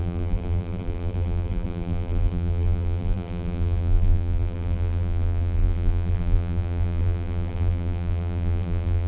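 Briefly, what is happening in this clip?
Car driving on city streets: a steady low rumble of engine and tyres on the road.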